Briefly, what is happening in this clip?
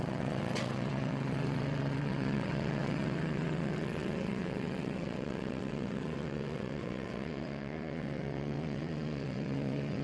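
Old single-blade Snapper riding mower's engine running steadily while it mows grass, at an even, loud level.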